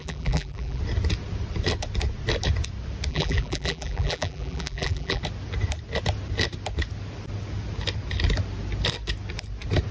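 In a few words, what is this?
pen writing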